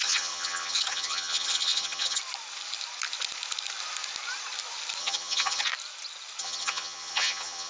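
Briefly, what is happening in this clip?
Scattered light clicks and rustles of hands handling a speaker wire against plastic trim, with a few sharper ticks among them, over a faint hiss.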